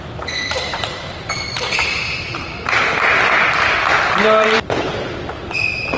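Table tennis rally: the plastic ball clicks sharply off rackets and table in quick succession, with short squeaks of shoes on the court floor. Near the end of the point there is a brief voiced shout.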